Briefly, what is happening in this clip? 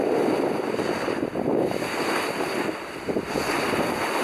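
Water rushing and splashing along a sailing yacht's hull as she sails at about 5 knots, mixed with wind buffeting the microphone.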